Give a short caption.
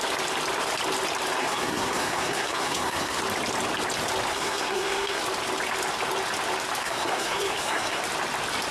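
Steady summer rain falling, with scattered sharp taps of drops striking nearby surfaces.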